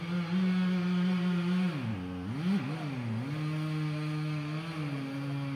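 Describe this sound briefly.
Chainsaw engine running at high revs.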